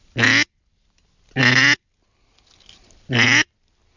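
Duck call blown in three drawn-out mallard hen quacks, about a second and a half apart, calling to ducks working the decoys.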